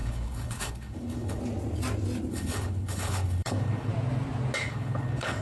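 Sharp metallic clinks as Hino truck gearbox gears and a synchro hub are handled and knocked against each other, the loudest about five seconds in with a short ring, over a steady low hum.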